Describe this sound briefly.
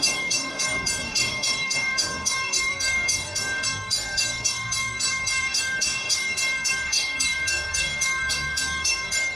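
Western-Cullen-Hayes mechanical crossing bell on a railroad crossing signal ringing in rapid, even strokes.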